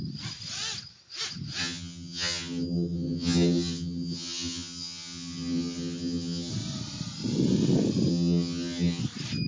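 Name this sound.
drone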